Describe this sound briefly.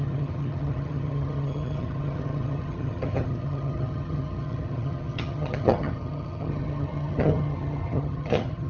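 Prism 137 54-inch guillotine paper cutter running with a steady motor hum. Sharp clunks come now and then as it is worked.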